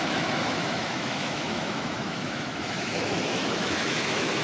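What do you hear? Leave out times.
Small waves breaking and washing up a sandy beach, with wind on the microphone.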